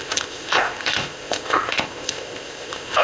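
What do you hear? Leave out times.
A tarot deck being shuffled by hand, with irregular soft card slaps and clicks in short flurries.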